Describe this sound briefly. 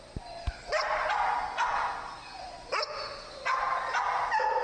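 Dogs at play.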